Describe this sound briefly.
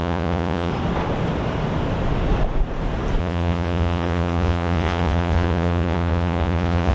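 Motorboat under way: a steady, loud rumbling rush of engine and water, with wind buffeting the microphone.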